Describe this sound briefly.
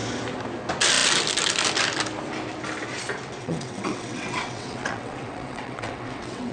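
Small mechanical clicks and rattles of handling over a steady low hum.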